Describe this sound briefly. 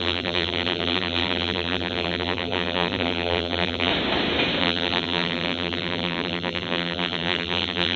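Freight train cars (boxcars, tank cars and covered hoppers) rolling past.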